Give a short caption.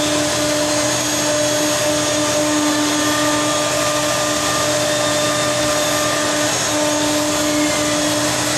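A workshop machine runs steadily with a constant motor hum and whine.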